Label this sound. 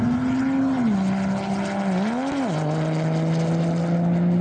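diesel truck engine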